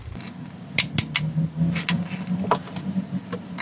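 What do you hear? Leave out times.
Sulfur being added to a molten potassium nitrate and sodium hydroxide melt in a stainless steel bowl: sharp clicks and pops at uneven intervals as it flares.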